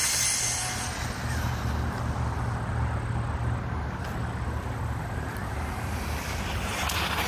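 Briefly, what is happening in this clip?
Brushless-powered 1/10 RC monster truck running flat out on 3S LiPo toward the microphone.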